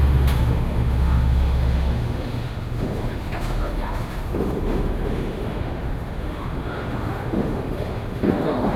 后里第一公有零售市場, Houli Dist., Taichung City - In the Market
In the Market, vendors selling sound, Few business market
22 January 2017, ~10:00